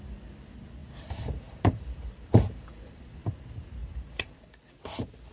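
Bonsai scissors snipping through small conifer shoots: about six short, sharp snips spread over a few seconds.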